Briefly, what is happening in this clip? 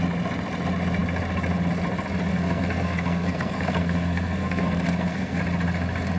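Kubota DC-70 combine harvester's diesel engine running steadily under load as the machine harvests rice, a low steady drone.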